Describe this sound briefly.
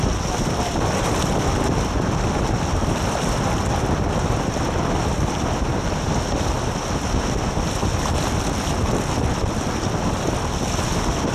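Steady wind buffeting the microphone and water rushing past the hulls of a Taipan sports catamaran sailing at around 9 knots.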